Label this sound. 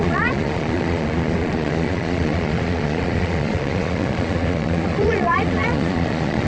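river rapids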